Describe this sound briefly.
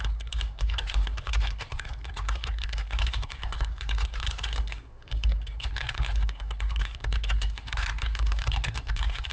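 Continuous typing on an Ergodox EZ split keyboard with ZealPC 62g Zilents V2 silent tactile switches: a dense run of keystrokes with a few short breaks.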